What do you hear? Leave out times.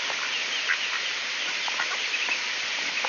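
Ducklings peeping in many quick, high chirps, with soft calls from the ducks, faint over a steady outdoor hiss.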